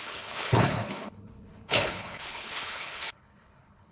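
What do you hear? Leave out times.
Kitchen prep sounds: a run of knife cuts and knocks on a wooden chopping board.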